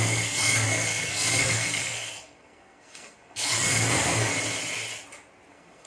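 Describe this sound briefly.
Sewing machine stitching a pintuck along the fold of a trouser leg: two runs.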